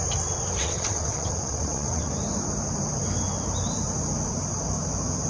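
Steady, high-pitched drone of an insect chorus over a low rumble, with a couple of faint short chirps.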